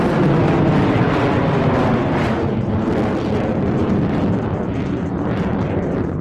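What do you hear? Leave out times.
Twin Pratt & Whitney F119 afterburning turbofans of an F-22 Raptor, loud jet noise from the aircraft in a steep climb.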